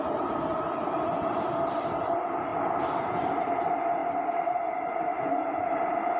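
SMRT C151C metro train running through a tunnel, heard inside the car: the traction motors give a steady whine of several held tones, with echoey motors over a dense wheel-and-tunnel rumble.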